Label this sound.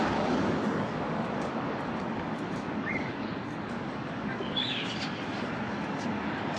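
street traffic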